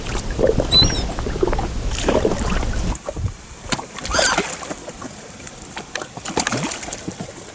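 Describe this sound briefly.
Low wind rumble over a small inflatable boat.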